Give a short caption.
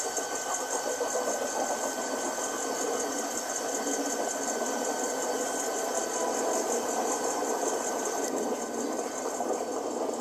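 Model trains running on a club layout.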